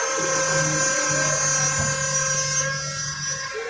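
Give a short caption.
Boom truck's crane running as it lowers a tree into its pit.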